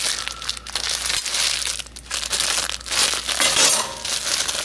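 Clear plastic wrap crinkling as wrapped stainless steel kitchen utensils are handled and unwrapped, with a couple of light knocks.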